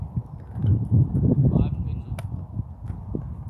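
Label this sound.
wind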